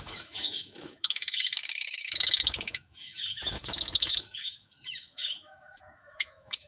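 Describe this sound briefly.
A flock of Fischer's lovebirds calling.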